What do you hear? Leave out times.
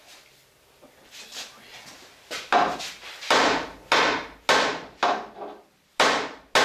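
Two sledgehammers taking turns to drive a long metal rod down through clamped, stacked timbers. A few lighter knocks come first.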